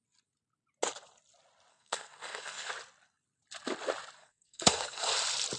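A shovel is driven into wet, sticky mud and clods are lifted and dropped with a sloppy, splashing sound. There are four separate strokes, about a second apart, and several begin with a sharp strike of the blade.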